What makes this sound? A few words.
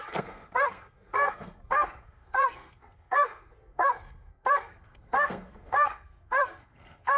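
dog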